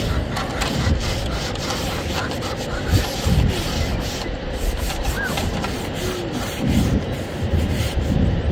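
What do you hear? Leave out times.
Scrubbing by hand in a plastic basin: a rough rubbing with many irregular clicks and knocks, and low thuds now and then.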